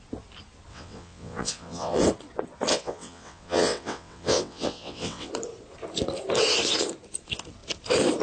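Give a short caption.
Close-miked eating of a saucy roast chicken thigh: bites, wet chewing and lip smacks. They come irregularly, with several louder wet bursts scattered through.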